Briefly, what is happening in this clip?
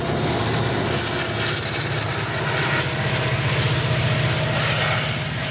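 Diesel freight locomotive and intermodal train passing.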